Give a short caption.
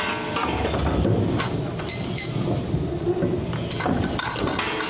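Cold-forging machinery running: a steady din of rapid metallic clattering, knocking and clinking from the feed and press strokes.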